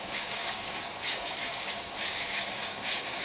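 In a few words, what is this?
crochet hook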